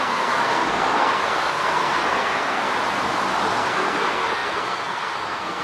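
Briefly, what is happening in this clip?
Twin jet engines of an Airbus A320-family airliner running on the ground, a steady noise that slowly swells and fades.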